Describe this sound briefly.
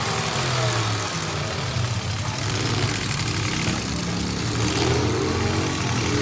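Full-size demolition derby cars' engines revving and idling, several at once, their pitch rising and falling as the cars maneuver.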